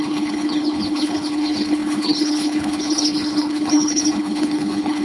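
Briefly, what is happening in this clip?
Baby chicks giving short high peeps in small bunches, over a steady hum that is the loudest sound throughout.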